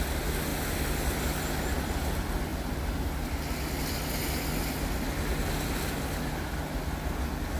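Steady wind rumbling on the microphone, with a faint low hum underneath and no distinct events.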